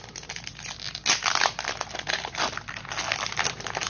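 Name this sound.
foil wrapper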